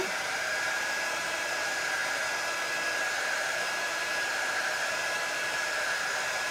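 Handheld craft heat tool blowing steadily with a thin high whine, drying chalk paste under a silkscreen.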